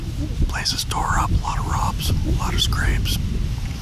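A man whispering in short phrases, over a steady low rumble of wind on the microphone.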